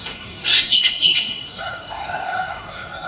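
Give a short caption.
Birds calling.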